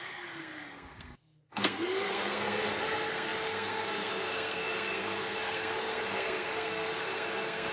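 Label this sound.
electric motor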